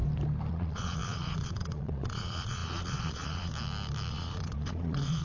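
A large level-wind fishing reel being cranked against a hooked fish, its gears whirring in spells, over the steady low hum of a boat's motor.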